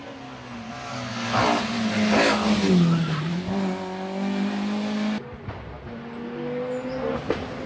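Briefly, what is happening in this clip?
Race car engine under hard acceleration on a hill climb.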